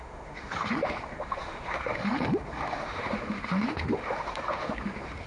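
Wet gurgling and squelching as a mud-filled corrugated hose fished from the canal is prodded and shifted, water and sludge moving inside it. Near the end come two sharp clicks.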